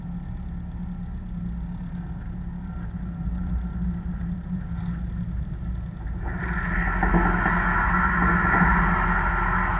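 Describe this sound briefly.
Tractor engine idling steadily.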